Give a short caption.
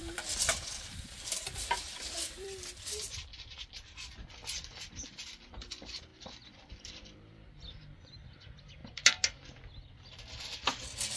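A steel ladle stirring and knocking against a pot of vegetables frying over a wood fire, with sharp knocks now and then.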